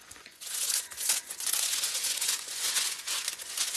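Thin clear plastic cover film on a diamond painting canvas crinkling as hands smooth and lift it. The crinkling starts about half a second in.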